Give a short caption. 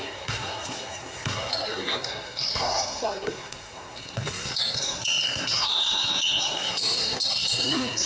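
Basketball game sounds on a hardwood court in a large hall: sneakers squeaking, the ball bouncing, and players and coaches calling out.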